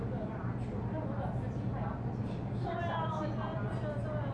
Nanzih District, Kaohsiung - In convenience stores
In convenience stores, Sony PCM D50
高雄市 (Kaohsiung City), 中華民國, 5 April 2012, ~13:00